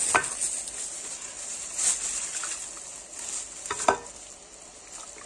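Light kitchen handling sounds over a steady hiss: a few soft clicks and taps, and one sharper clink about three and a half seconds in, as the okpa mixture and its nylon wrapping are worked by hand.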